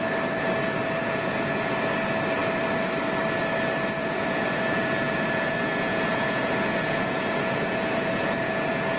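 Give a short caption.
Eurocopter EC130 helicopter in cruising flight, heard from inside the cabin: a loud, steady drone of turbine and rotors with a few fixed whining tones running through it.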